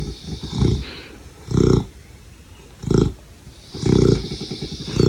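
Beagle snoring very loud in its sleep: six rattling snores about once a second. A breathy hiss runs alongside the first two and the last two.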